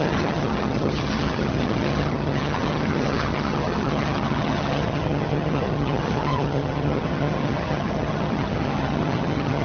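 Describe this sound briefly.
Ocean surf breaking and washing up the shore in a continuous rush that swells and eases, with wind buffeting the microphone.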